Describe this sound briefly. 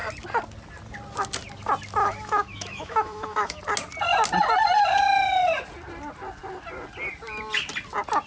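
Many chickens clucking all through.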